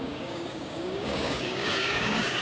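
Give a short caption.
Tuned Nissan GT-R drift car's twin-turbo V6 revving hard as the car slides sideways, tyres squealing and skidding.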